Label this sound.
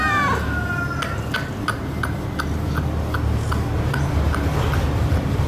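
cat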